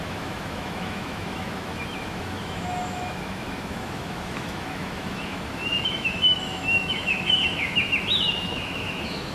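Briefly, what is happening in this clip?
Canada goose goslings peeping.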